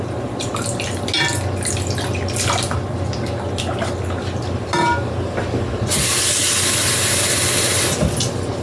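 Two sharp, ringing clinks of kitchen utensils against a pot, then a kitchen faucet running for about two seconds while a measuring cup is filled with cold water.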